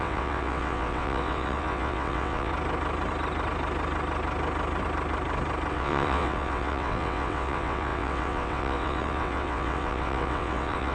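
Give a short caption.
Steady, even motor running as the DIY mini toy tractor drives with its trailer.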